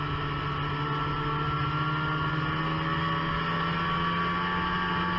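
Snowmobile engine running at a steady cruising speed, a constant drone with a higher whine above it.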